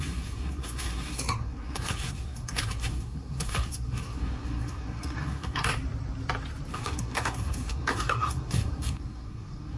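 Clinks and taps of kitchenware as frozen slushy broth and ice chunks are tipped from a container into a stoneware bowl of noodles, the sharpest knocks over the second half, with a steady low hum underneath.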